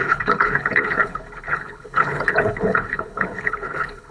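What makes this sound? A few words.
water on hull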